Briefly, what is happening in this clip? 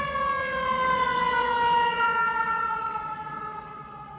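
Siren of a Chicago Fire Department ladder truck on an emergency run.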